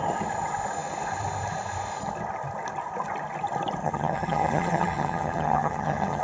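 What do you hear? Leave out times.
Scuba diving heard underwater through a camera housing.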